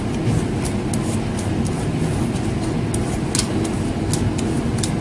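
Tarot cards being dealt and laid down one by one on a smooth tabletop: light, irregular card clicks and snaps over a steady low background hum.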